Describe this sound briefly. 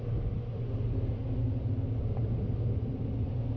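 Boat engine running steadily with a low, even hum, under a wash of wind and water noise.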